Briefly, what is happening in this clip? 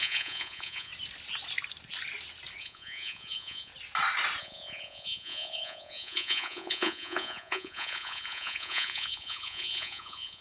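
Stainless-steel plates and bowls clinking and scraping as they are rinsed under a cast-iron hand pump, with water splashing onto stones.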